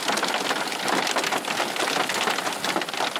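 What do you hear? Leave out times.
Dime- to penny-size hail falling hard, a dense, continuous patter of tiny hits that stays steady throughout.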